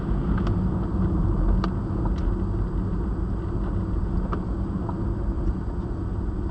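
Steady low road and engine rumble heard from inside a car driving on a wet road, with faint ticks scattered through it.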